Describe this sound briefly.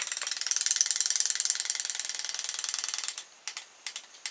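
RoboFish robotic toy fish's magnet-and-coil tail drive working in a bowl of water, its tail missing.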